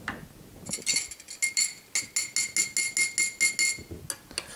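A metal utensil clinking quickly against a stainless steel saucepan, about five ringing clinks a second for some three seconds, after a couple of soft knocks.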